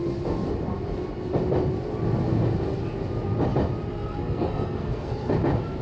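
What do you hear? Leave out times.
Meitetsu 6800 series electric train running, heard from inside the passenger car.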